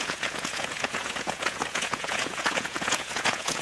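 Footsteps of a pack of runners passing close by on a gravel path: many quick, overlapping footfalls with no gaps between them.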